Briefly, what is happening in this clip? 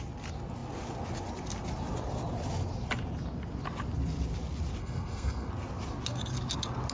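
Dry paper towel rubbing over a freshly oiled antique three-lever cabinet lock.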